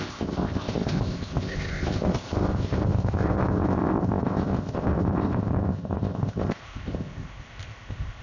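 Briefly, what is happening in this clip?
Wind noise on the microphone, with splashing from a swimmer kicking through lake water.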